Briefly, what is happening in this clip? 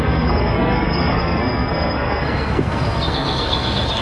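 Outdoor ambience: a steady low rumble and hiss with birds chirping.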